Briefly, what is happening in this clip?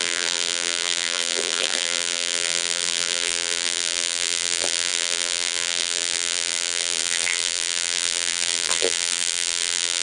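Flour-dredged chicken frying in hot oil in a pan: a steady sizzling hiss, with a few light knocks scattered through it.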